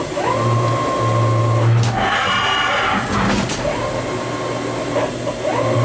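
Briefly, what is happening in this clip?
Haas HS-1RP horizontal machining center's CAT 40 spindle running a tap through a tapping cycle.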